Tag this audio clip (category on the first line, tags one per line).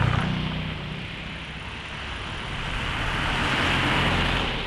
Sound effects > Vehicles
field-recording
rainy
automobile
vehicle
car
drive